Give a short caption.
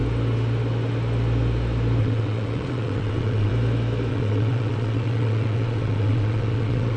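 Microwave oven running with a clump of hair inside.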